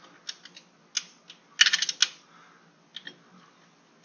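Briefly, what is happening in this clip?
Light metallic clicks and short rattles of a spanner on a valve rocker adjuster of a Land Rover Series 3 2.25-litre diesel, as a valve clearance set slightly too tight is adjusted.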